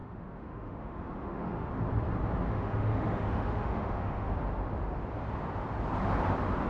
Traffic in the tunnel underneath the TKS steel works at Duisburg Bruckhausen
Duisburg, Germany, 6 July 2011